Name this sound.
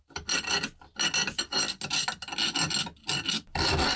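metal pin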